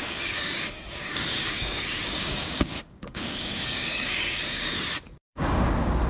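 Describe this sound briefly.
Aerosol spray can hissing in a series of long bursts with short breaks, spraying onto the oily front crankshaft seal area of the engine.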